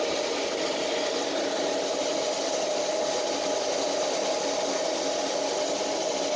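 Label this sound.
cooling fan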